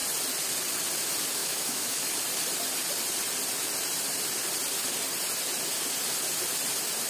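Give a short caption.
Waterfall rushing steadily, a constant hiss of falling water.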